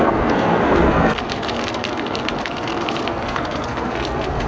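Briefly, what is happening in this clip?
Freeway traffic with big-rig trucks rolling past, a steady rumble.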